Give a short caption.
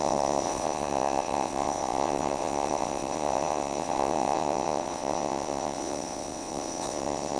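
A pan of spicy broth boiling on a portable gas-canister stove.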